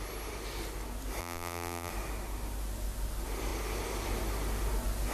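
Slow breathing through the nose during relaxation: one long breath about a second in, another starting near the end, over a low steady hum.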